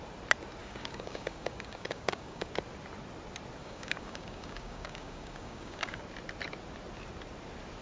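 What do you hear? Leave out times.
Yakut knife whittling a stick by hand: a faint scatter of short, crisp cutting clicks, a few at a time with short pauses between.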